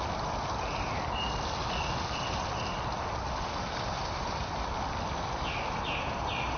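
Camping stove burner running with a steady rushing hiss under a frying pan of sausage, a few faint high chirps over it.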